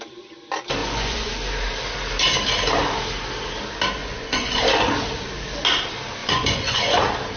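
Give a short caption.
Raw mutton pieces sizzling in hot oil and fried onions in a pressure cooker while being browned, stirred with a perforated steel spatula that scrapes and clinks against the pot many times.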